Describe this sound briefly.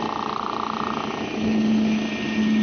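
Film slitting machine running, a steady mechanical hum from its motors and rollers as the printed plastic film web runs through.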